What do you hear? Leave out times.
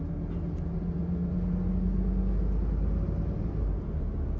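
On-board sound of a Scania N230UD double-decker bus under way: a low rumble of diesel engine, driveline and road noise, with engine tones rising and falling as the bus changes speed.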